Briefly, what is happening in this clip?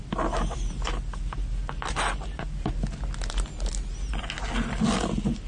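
Hand-handling of an adjustable-angle welding magnet as its hinged steel arms are moved: rustling and scraping with three sharp clicks.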